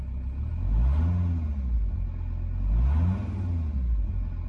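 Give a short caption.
Cold Volkswagen 2.5 TDI (ACV) five-cylinder turbodiesel, heard from inside the cab, revved in a string of quick throttle blips, each rising and falling in pitch.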